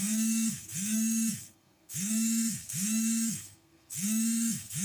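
A small motor buzzing in pairs of short buzzes, about half a second each, with a pair roughly every two seconds. Each buzz slides up in pitch as it starts and drops as it stops.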